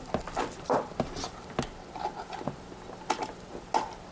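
Scattered light clicks and small knocks of hands handling the radio gear as the receiver's antenna feed is switched from a dipole to a mini whip active antenna. The sharpest clicks come about a second in and again near the end, over a faint steady hum.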